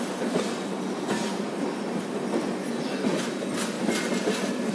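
Express passenger train rolling out of a station, heard from a coach doorway: a steady rumble of wheels on rail with irregular clacks as the wheels run over rail joints and points.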